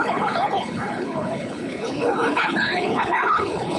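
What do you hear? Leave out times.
Voices talking: speech and chatter.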